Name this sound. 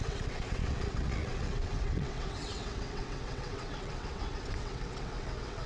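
vehicle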